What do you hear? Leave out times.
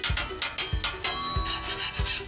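Marinated chicken breasts sizzling on a hot 36-inch Blackstone flat-top griddle, with metal spatulas scraping and clicking on the steel cooktop as the pieces are moved and flipped.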